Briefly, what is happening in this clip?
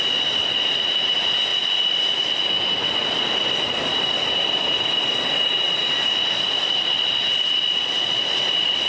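MiG-29's Klimov RD-33 turbofan engines running at ground idle: a steady high-pitched whine in two close pitches over a continuous rushing roar.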